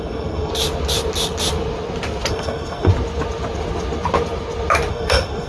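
Pink Obsess perfume spray bottle pumped four quick times in a row, short hissing mists onto a scent card. It is followed by a few sharp clicks and knocks of bottles or cards being handled, the loudest near the end.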